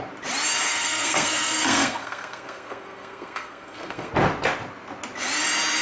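Cordless drill-driver running twice, each time for about a second and a half, driving screws into the plastic housing of a moving-head stage light. Between the runs there are a couple of sharp clacks.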